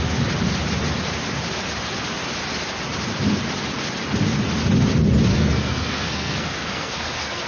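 Steady rain hiss with a low rumble of thunder underneath, swelling to its loudest about four and a half seconds in and dying away a couple of seconds later.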